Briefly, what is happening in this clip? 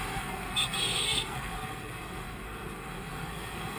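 TVS Apache RTR 180's single-cylinder four-stroke engine running steadily at cruising speed, mixed with wind rushing over the camera microphone.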